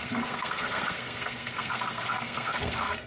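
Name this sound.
jukebox mechanism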